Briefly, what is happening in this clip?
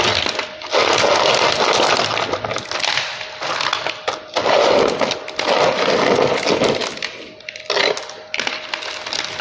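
Small stones poured from a plastic crate into a bait boat's hopper, filling it for a capacity test.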